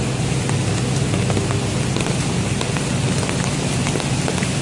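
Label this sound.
ambient noise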